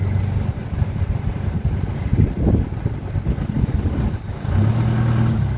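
Iveco van's engine running under load as the stuck van tries to pull out of soft sand, its hum growing louder and steadier from about four and a half seconds in.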